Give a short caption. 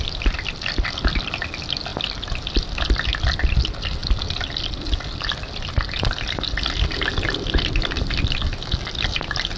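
Battered sea bass fillets frying in hot oil in a pan.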